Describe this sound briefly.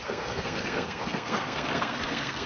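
Water rushing and splashing steadily as a fishpond is drained through its outflow channel, churning around a net held in the current to catch milkfish.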